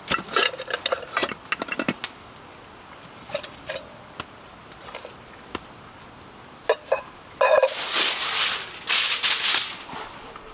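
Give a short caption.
Camp cooking gear and food being handled.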